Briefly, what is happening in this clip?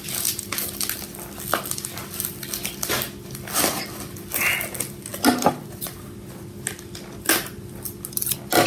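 A package being opened by hand: cardboard and plastic wrapping crinkling and tearing in irregular bursts, with scattered clicks and rustles between.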